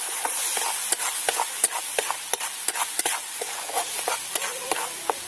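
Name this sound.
frying food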